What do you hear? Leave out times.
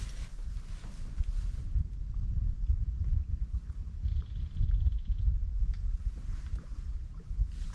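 Water lapping and splashing against the side of an aluminium canoe as a trout is lowered back into the lake, over a steady low wind rumble on the microphone.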